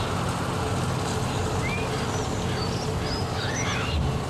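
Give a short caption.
Ambient outdoor soundscape: birds calling with short chirps over a steady low hum.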